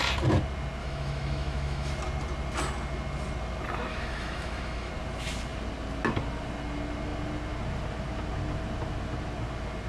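Light metallic clinks of a hex key and a steel straightedge being handled on a guitar neck: a cluster of clinks at the start, another about two and a half seconds in, and the sharpest click about six seconds in as the straightedge is set down on the frets. A steady low hum runs underneath.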